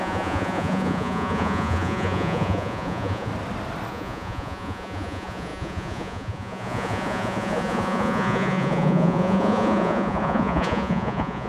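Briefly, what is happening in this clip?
Lamborghini Urus twin-turbo V8 engines accelerating, the revs rising and falling.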